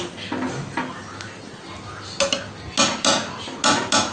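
A spoon scraping and knocking against a metal cooking pot as the cooked rice is dished out, with several sharp clinks in the second half.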